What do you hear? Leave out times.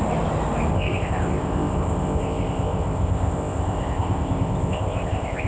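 Outdoor ambience of a steady low rumble with a thin, constant high insect drone, and scattered brief bird chirps.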